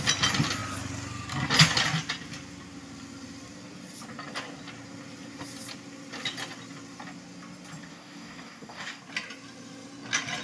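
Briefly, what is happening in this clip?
Komatsu PC75UU mini excavator's diesel engine running steadily, with irregular knocks and scrapes as its steel bucket works soil and stones at the road edge.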